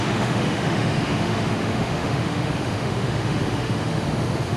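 Steady, even hiss of outdoor background noise, with no distinct calls, knocks or other events.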